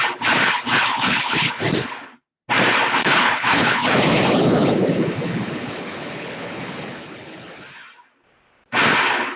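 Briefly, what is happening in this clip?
Black and Decker food processor chopping fresh tomatoes.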